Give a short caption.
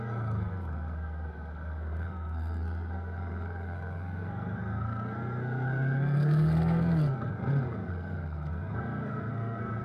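Yamaha R3's parallel-twin engine in slow stop-and-go traffic: a steady low idle broken by several short revs that each rise and fall in pitch.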